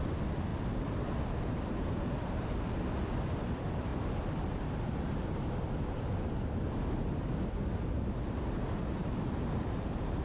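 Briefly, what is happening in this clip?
Steady rush of wind buffeting the microphone, over the low road noise of a moving car.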